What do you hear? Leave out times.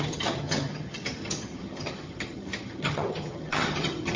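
Wooden toy train set pieces knocking and clacking together as they are handled and set on the track, in scattered sharp clicks.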